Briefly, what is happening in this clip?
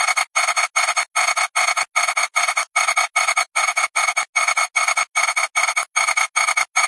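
Audio wrecked by being re-exported thousands of times: a thin, tinny, noisy buzz with several held tones and no bass.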